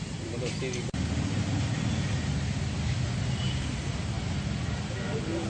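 Steady low rumble of outdoor background noise, with faint voices in the background. The sound cuts out for a moment about a second in.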